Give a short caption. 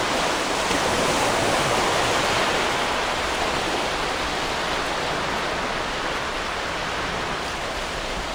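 Ocean waves breaking on a shore.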